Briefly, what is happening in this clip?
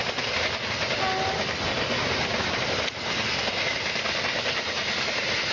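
Passenger train's coaches rolling past close by, a steady loud rush of wheels on the rails.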